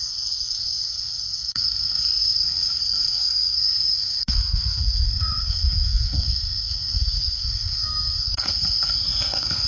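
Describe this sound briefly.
A steady, high-pitched chorus of insects.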